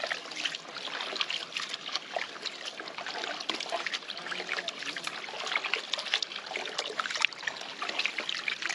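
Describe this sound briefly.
Tap water running into an aluminium bowl of rice while a hand swishes and rinses the grains, with many small splashes and sloshes.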